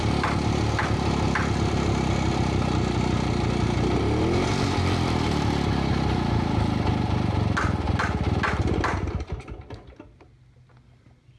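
1952 Zündapp motorcycle's small-displacement two-stroke engine idling low and warm, with a slight rise in revs about four and a half seconds in. A few sharp ticks come near the end, then the engine stops.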